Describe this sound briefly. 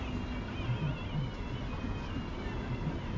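Busy city street ambience: a steady hum of traffic and passers-by.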